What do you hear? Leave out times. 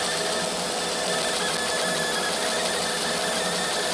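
Laser marking machine running continuously while it engraves a black metal nameplate: a steady mechanical whir with a constant hum and a higher whine.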